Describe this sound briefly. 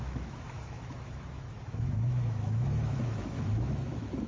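Vehicles driving through floodwater on a road.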